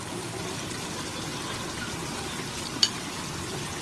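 Steady low background hiss, with one sharp click about three seconds in as a metal spoon knocks against the ceramic bowl of curry.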